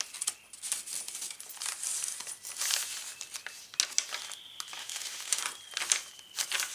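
Paper rustling and crinkling as hands handle a paper tag and the layered pages of a thick handmade junk journal, ending with a page being turned: irregular crisp rustles and small clicks.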